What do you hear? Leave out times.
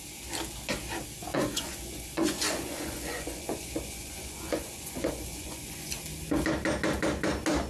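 Wooden spoon stirring fried rice in a nonstick pan: soft scrapes and scattered clicks against the pan.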